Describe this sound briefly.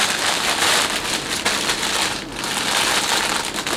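Clear plastic bag crinkling and crackling as gloved hands handle it and work it open, with irregular sharper crackles throughout.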